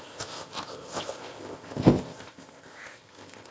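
Cardboard box and packing being handled and torn open: irregular rustling, scraping and small clicks, with one louder thump a little past halfway.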